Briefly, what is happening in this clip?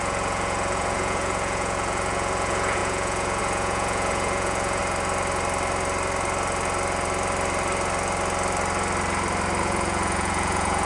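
Rix SA6 three-stage, oil-free scuba air compressor, driven by a 5 hp single-phase electric motor, running steadily with an even rapid pulsing from its pistons.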